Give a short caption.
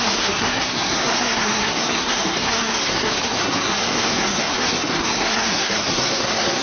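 Washing machine running badly out of balance and shaking itself apart.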